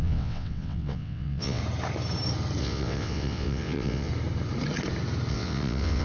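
Lifted Ford Explorer's engine running at low speed as it crawls over a rocky trail, with two sharp clicks of stones under the tyres; the engine swells briefly near the end.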